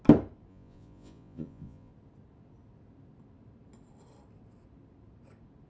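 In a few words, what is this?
hand plane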